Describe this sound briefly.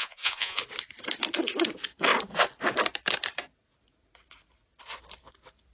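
Snack packaging being torn open and crinkled.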